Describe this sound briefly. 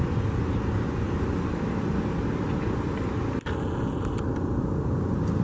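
Steady low rumble of outdoor background noise.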